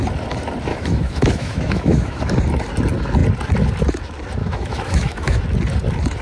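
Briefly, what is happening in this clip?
Mountain bike being ridden over rough ground, rattling with many small, irregular knocks and clatters, over a constant low rumble of wind on the microphone.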